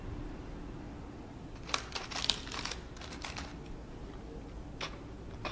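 Wooden chopsticks picking up a breadcrumb-coated fried oyster from a paper-lined tray: a run of crisp clicks and crackles about one and a half seconds in, then a single click and a brief second cluster near the end.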